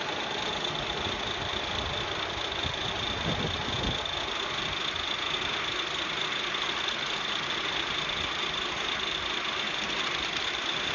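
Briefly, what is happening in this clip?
3½-inch gauge LBSC Heilan Lassie live steam locomotive running steadily along a raised track. There is a continuous rush of exhaust steam with wheel and rail noise, heard from just behind the tender.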